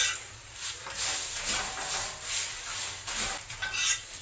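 A metal spoon spreading oil over a chapati on a hot flat pan: short scraping and rubbing strokes about twice a second, over a low steady hum.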